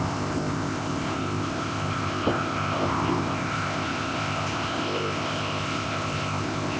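Steady mechanical hum of aquarium pumps and filtration equipment, with a few faint short chirping glides and a single soft click nearly two and a half seconds in.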